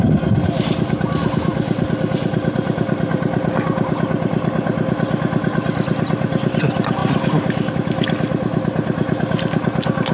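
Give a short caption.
A small engine running steadily out of sight, with an even, rapid chugging pulse. A few sharp clicks and brief high chirps sound over it.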